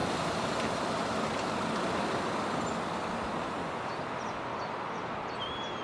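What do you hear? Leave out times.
A motor vehicle passing along the road.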